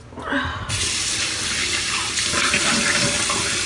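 Bathroom sink tap turned on about a second in, then water running steadily into the basin.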